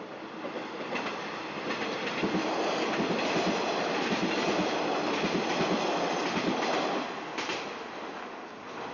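KiHa 40-series diesel railcar passing, its wheels clattering rhythmically over the rail joints. It grows louder, is loudest in the middle, then fades away near the end.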